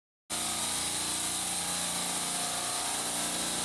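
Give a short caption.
Fieldpiece VP85 vacuum pump running steadily, pulling a deep vacuum on a refrigeration circuit that is down near 550 microns.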